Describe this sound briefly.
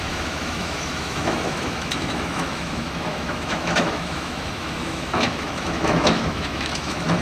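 Heavy diesel earthmoving machinery running steadily.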